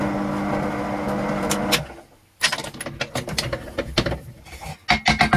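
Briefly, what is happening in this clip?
Benchtop drill press running with a hole saw cutting through a wood block.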